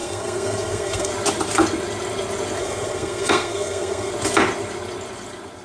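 Knife chopping an apple on a wooden cutting board: a handful of sharp knocks of the blade against the board, irregularly spaced a second or more apart, over a steady low hiss.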